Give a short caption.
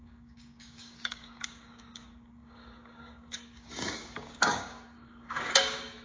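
Screwdriver and small plastic and metal parts of a hose reel's electric rewind motor clicking, tapping and scraping as plastic caps are pried out.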